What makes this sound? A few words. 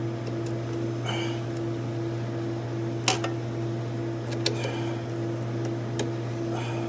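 hacksaw blade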